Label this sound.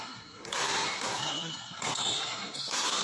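badminton rally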